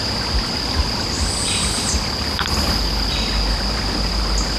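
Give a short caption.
Woodland ambience.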